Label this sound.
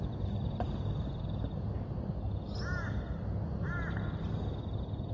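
crow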